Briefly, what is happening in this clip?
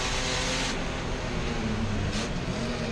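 Spec E30 race car's straight-six engine heard from inside the stripped cabin at racing speed.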